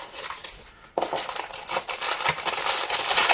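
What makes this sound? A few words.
tissue paper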